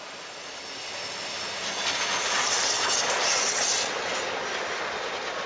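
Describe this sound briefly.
CN diesel-led train passing close by.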